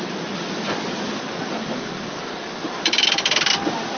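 Ride train rolling slowly on its track with a steady low rumble. About three seconds in, a loud, rapid rattling clatter lasts just under a second.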